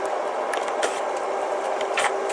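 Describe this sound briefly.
Sharp clicks and light knocks.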